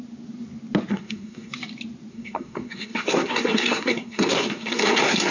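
Handling noise from small plastic toy figures: a single click about a second in, then rustling and small clicks from about three seconds on as the toys are picked up and moved.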